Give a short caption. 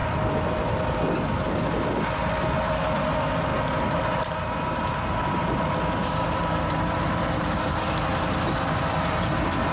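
Ropa Tiger 6 sugar beet harvester working in the field.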